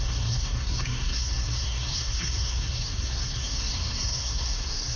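Steady high chirring of insects in the woodland, over a constant low hum. A faint tick comes about a second in and a single sharp click about two and a half seconds in.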